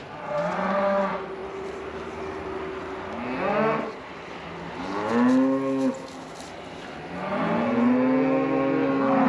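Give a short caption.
Cattle mooing over and over, several animals calling at once.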